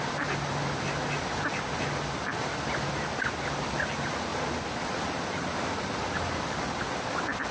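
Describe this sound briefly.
Ducks quacking in short calls.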